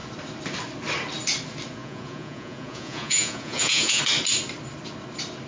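Two huskies play-fighting, their collar tags jingling and claws clicking on a tile floor, with a quick run of loud clinks and knocks about three and a half to four and a half seconds in.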